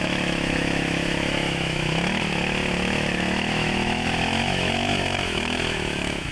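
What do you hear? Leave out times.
Quad bike engines running as the machines drive through mud and standing water, the revs rising and falling several times.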